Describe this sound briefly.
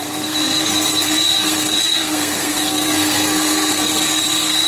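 Metal lathe drilling into a large stainless steel boss with a big twist drill in the tailstock: the machine runs steadily under the cut with several held shrill tones from the drill.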